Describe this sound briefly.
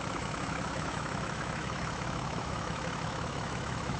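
Heritage diesel-hauled passenger train running along the line, heard from an open coach window.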